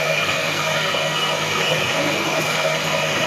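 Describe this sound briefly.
Kitfort electric stand mixer running steadily, its whisk beating egg whites into meringue for the cream.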